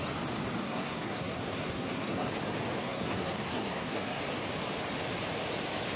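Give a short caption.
Surf breaking and washing over rocks below a sea cliff, a loud steady rush.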